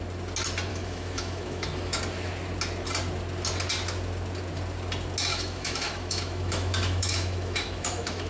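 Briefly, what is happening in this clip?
Spanner tightening a nut and bolt on a weighing-machine frame: irregular metallic clinks and clicks of the wrench against the nut and metal, over a steady low hum.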